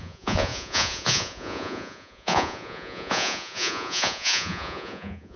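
Wooden furniture panels being handled: a string of light knocks and rubs, with one sharper knock about two seconds in.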